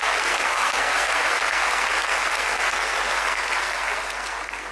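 Audience applauding, many people clapping together, the clapping dying away near the end.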